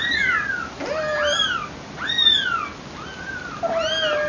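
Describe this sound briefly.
Kittens meowing over and over, high-pitched short mews that rise and fall in pitch.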